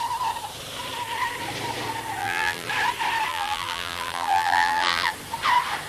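Tatra 613's tyres squealing as the car is cornered hard at the limit of grip, the squeal wavering in pitch with a few short rising yelps near the end.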